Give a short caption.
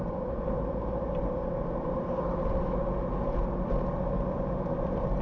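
Car driving along a road: steady engine and tyre noise.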